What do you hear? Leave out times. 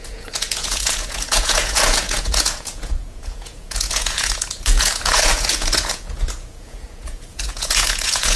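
Foil Topps Platinum football card packs being torn open and their wrappers crinkled, one after another.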